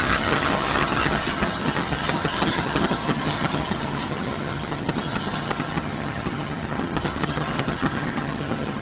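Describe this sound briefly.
Steam-hauled train running, the LNER A3 Pacific locomotive Flying Scotsman pulling its carriages, with the carriages clattering over the rails.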